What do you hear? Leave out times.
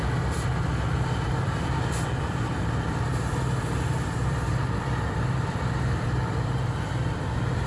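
New Holland TX68 Plus combine harvester working through standing barley: its 310-horsepower Iveco engine runs under steady load over the constant whirr and rattle of the threshing machinery.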